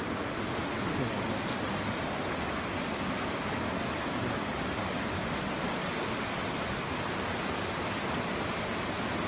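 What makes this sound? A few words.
river rapids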